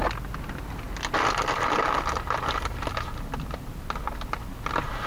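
Crinkling of a plastic-wrapped packet of tissues being handled to pull out a tissue, loudest about a half to two and a half seconds in, then a few small scattered clicks and rustles.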